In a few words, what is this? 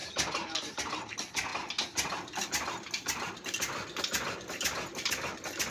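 diesel engine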